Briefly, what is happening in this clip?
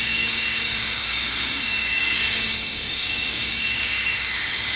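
Falcon 3D electric RC helicopter in flight: a steady high motor and gear whine over the hum of the rotor, wavering slightly in pitch as it hovers.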